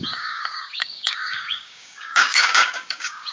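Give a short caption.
Birds and chickens calling over and over, short repeated calls with a thin high trill behind them.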